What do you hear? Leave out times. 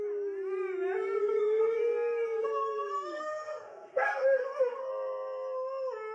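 Two Doberman pinschers howling. One long wavering howl comes first.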